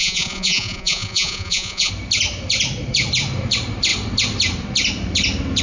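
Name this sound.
squirrel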